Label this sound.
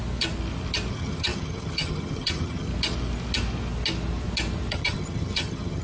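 ticking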